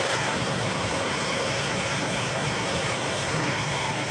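John Deere 4020 tractor engine idling steadily, with a brief louder burst of noise right at the start.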